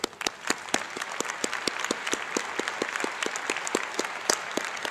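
Crowd applauding, thin at first and quickly filling in. One person's claps close to the microphone stand out at a steady pace of about four a second.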